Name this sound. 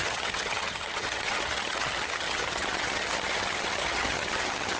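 rain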